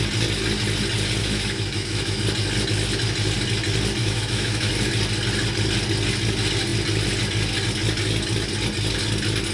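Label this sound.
truck engine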